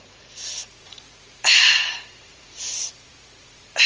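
A woman breathing hard after a dumbbell workout: heavy out-breaths about two seconds apart, near the start, in the middle and near the end, with quieter in-breaths between them.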